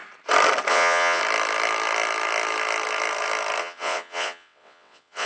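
Impact wrench driving a 3-inch lag screw with washer into wood. It makes one steady run of about three and a half seconds, then four short bursts as the screw is snugged without over-tightening.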